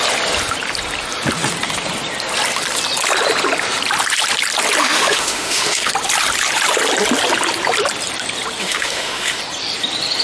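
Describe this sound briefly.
An inflatable rubber boat being rowed: oar blades splashing and sloshing in the water in irregular strokes.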